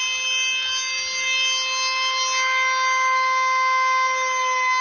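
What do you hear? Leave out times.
High-speed power tool motor running with a steady, high-pitched whine.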